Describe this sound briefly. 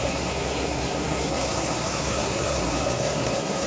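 Gas-engine ventilation fan running steadily, with an even high whine over the engine, as it blows smoke out of the burned building.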